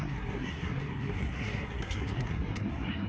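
Steady low rumble of outdoor urban background noise.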